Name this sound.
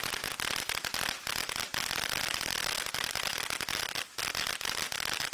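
fireworks fountain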